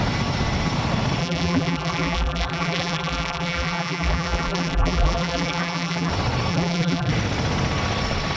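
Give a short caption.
V-22 Osprey tiltrotor running with its rotors turning in helicopter mode: steady rotor and turboshaft engine noise with a high turbine whine.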